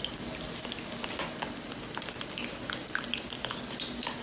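Macaws drinking from a stainless steel bowl: faint, irregular clicks and taps of their beaks dipping into the water and touching the bowl.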